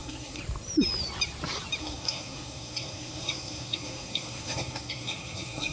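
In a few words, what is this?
birds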